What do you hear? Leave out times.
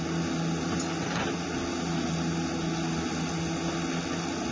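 Radio-controlled hydraulic CAT 336 excavator model at work: its electric hydraulic pump hums steadily as the boom, arm and bucket dig and swing.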